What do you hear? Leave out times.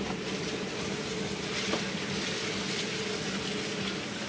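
A Lada Niva 4x4's engine running steadily under load, heard from inside the cabin, with scattered clicks and knocks from the body and suspension as it drives slowly over a rutted, muddy dirt track.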